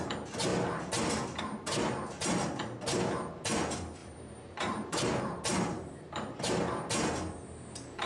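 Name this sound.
machinery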